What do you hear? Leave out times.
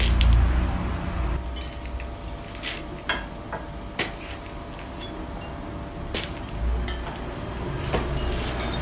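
Kiln shelves and ceramic ware being set into a kiln while it is loaded for a glaze firing: scattered clinks and knocks of ceramic on ceramic.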